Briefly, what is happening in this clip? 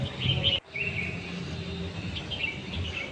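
Birds chirping in short repeated calls over a low steady background rumble.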